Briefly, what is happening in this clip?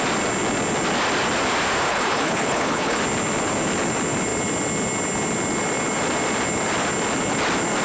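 Electric motor and propeller of an EasyStar RC plane, heard from a camera strapped to its belly in flight: a loud, steady whine over heavy wind rush.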